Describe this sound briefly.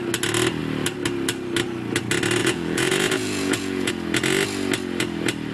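Jawa 250 motorcycle's single-cylinder two-stroke engine being kick-started: a short first burst that dies.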